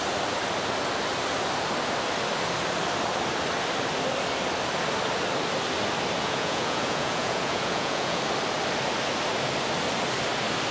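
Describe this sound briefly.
Steady rush of running water, an even hiss and roar that holds at one level.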